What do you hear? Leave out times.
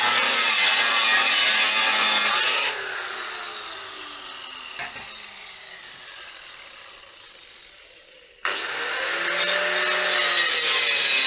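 Angle grinder with a cutting disc cutting steel profile.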